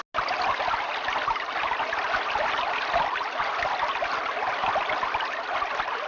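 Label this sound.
water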